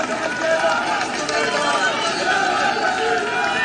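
A large crowd of many overlapping voices, calling out and talking at once, heard at a distance and well below the level of the speaker's amplified voice.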